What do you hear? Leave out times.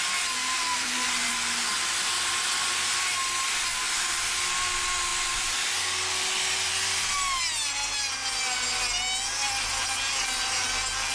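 Angle grinder with a trimming disc running with a steady high whine, grinding down the horn of a cow's hoof.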